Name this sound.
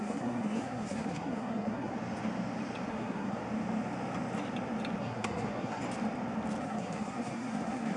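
mechanical hum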